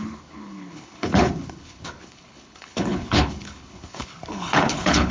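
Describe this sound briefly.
Round file rasping across the cutters of a Stihl chainsaw chain in irregular runs of strokes, with knocks as the chain and bar are handled.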